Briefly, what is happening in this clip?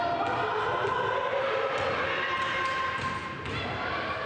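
Basketball bouncing on a hardwood court during play, with many short sharp impacts, echoing in a large sports hall. Voices of players and onlookers carry on throughout.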